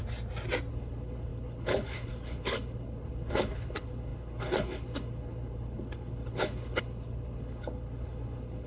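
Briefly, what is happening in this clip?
Chef's knife chopping through tomato onto a plastic cutting board while dicing Roma tomatoes into small cubes.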